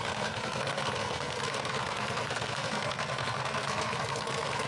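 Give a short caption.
Several single-cylinder hot-bulb tractor engines of the Lanz Bulldog type running together, each with its steady, rapid popping exhaust beat, which blends into a continuous loud chugging.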